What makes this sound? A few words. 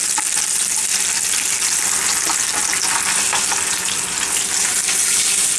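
frying pan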